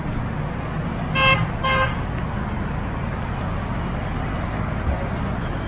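A car horn beeps twice, two short toots about half a second apart, over a steady hum of road traffic.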